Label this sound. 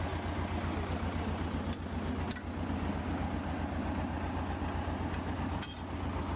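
tractor engine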